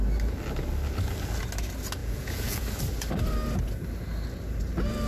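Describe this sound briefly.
Low rumble of a car creeping forward, heard from inside the cabin, with a few scattered clicks.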